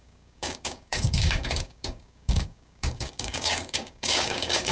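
Foil wrapper of a Pokémon booster pack being torn open and crinkled by hand, in a string of short rips and crackles.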